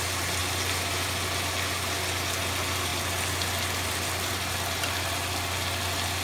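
Pork sizzling softly in a hot cast iron pot, over a steady low hum.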